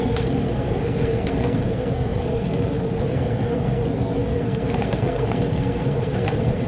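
Methanol fire tornado whirling in a spun bowl: a steady rushing flame noise with scattered faint crackles over a constant hum.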